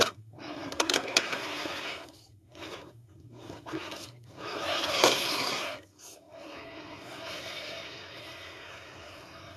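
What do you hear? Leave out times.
RC scale rock crawler's electric motor and geartrain whining in stop-start bursts of throttle, with tyres scraping over rock and a couple of sharp knocks.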